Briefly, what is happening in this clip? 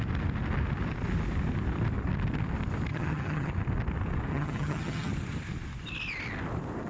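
Wind rushing over a moving camera's microphone as a skier runs fast down a groomed piste.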